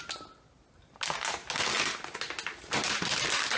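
Plastic candy bag of marshmallow eggs crinkling and rustling as it is pulled open, starting about a second in after a quiet stretch.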